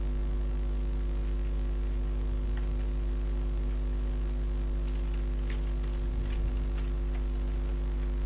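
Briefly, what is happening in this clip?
Steady electrical hum with a strong low drone throughout. Scattered single keyboard key clicks come on top as numbers are typed.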